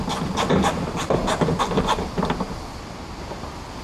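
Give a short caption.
Plastic wheel-arch liner and bumper trim of a car being pulled and flexed by hand, giving irregular sharp clicks and knocks of hard plastic, with some rubbing between them.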